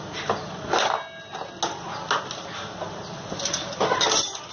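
Several sharp clicks and knocks over a low steady hiss: the loudest about a second in, two lighter ones soon after, and a short cluster near the end.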